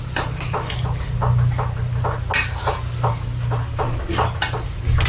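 Metal ladle clinking and scraping against a stainless steel pan as chicken pieces in broth are stirred, giving irregular small clicks and knocks, over a low steady hum.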